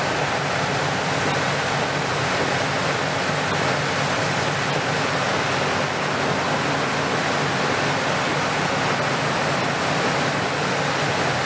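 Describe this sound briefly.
Caterpillar 340F UHD demolition excavator's Cat C9.3 diesel engine running steadily with its hydraulics working the long-reach boom, under a steady rushing hiss.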